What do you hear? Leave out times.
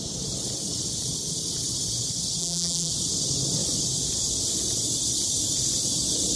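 A chorus of cicadas droning: a steady, loud, high-pitched buzz that hardly varies.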